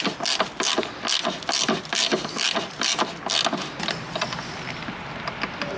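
Small hand ratchet clicking as its pawl slips on the back-swings while it drives a bit-socket bolt. The clicks come in quick succession and die out about three and a half seconds in.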